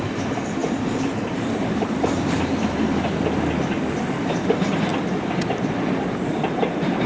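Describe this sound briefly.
Jōmō Electric Railway train running away from the station: a steady rumble of wheels on rail with clickety-clack over the rail joints.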